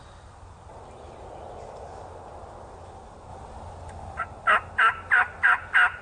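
Turkey yelping: a run of about ten loud, evenly spaced yelps, roughly three a second, starting about four seconds in and lasting close to three seconds.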